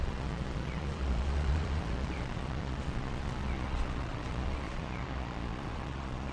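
Steady outdoor ambience of low rumble and hiss, with a faint short falling chirp repeating about every second and a half.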